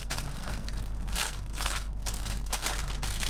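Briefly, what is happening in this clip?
Clear plastic garment bag crinkling and rustling as hands handle and open it around a folded t-shirt.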